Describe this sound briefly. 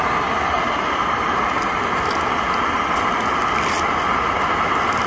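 Portable canister gas stove burner running under a cast-iron skillet: a steady hiss.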